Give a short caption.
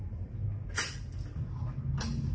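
Close-up eating sounds of a person eating fried chicken by hand: short, sharp mouth smacks and chewing.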